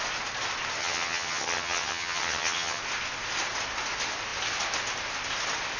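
Steady hissing noise with faint scattered ticks.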